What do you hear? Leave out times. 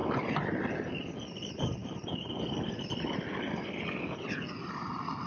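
Hose-fed propane roofing torch burning with a steady rushing hiss as its flame heats and dries damp gutter metal.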